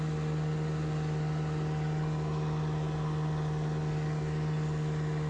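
A boat's outboard motor running steadily at one constant pitch, with a hiss of wind and water over it.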